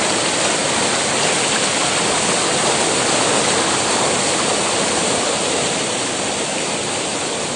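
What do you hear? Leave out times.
Water flowing over a low concrete causeway and spilling down its edge into a shallow stream.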